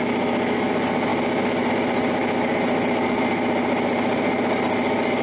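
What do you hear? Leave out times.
Diesel multiple unit's engine and transmission heard from inside the passenger carriage.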